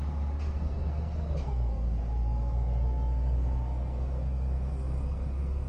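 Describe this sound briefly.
LAZ A183D1 city bus under way.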